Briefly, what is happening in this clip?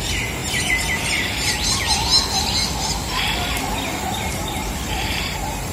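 Birds chirping on and off over a steady, low outdoor background noise.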